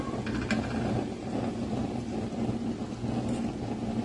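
A steady low mechanical hum, with a few faint light clicks about half a second in.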